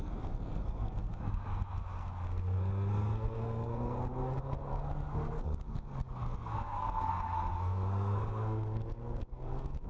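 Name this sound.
car engine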